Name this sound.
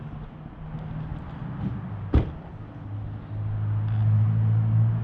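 car door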